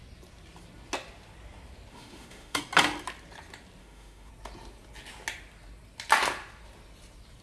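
Scattered clicks and knocks from handling the plastic housing of a solar lamp during a battery swap, with two louder clusters of knocks, about three seconds in and near the end.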